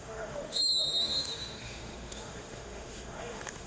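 A referee's whistle blown once about a second in: a single high, piercing blast lasting well under a second that fades away, the loudest sound here. Shouting and chatter from coaches and spectators carry on around it.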